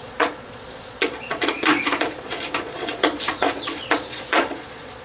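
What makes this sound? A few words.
lawnmower assembly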